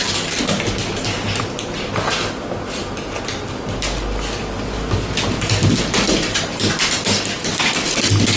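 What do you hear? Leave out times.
Shiba Inus wrestling in play, with short dog vocalisations and the repeated clicking of claws on a hard floor.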